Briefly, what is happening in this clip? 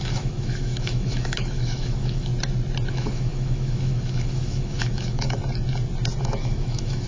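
Origami paper crinkling and rustling under the fingers as the folds are pressed flat, in irregular small crackles over a steady low hum.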